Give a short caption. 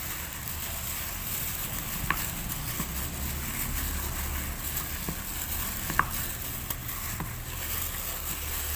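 Plastic bag over a hand crinkling and squishing through soft mashed potato in a stainless steel bowl as it is mixed, with a few faint clicks along the way.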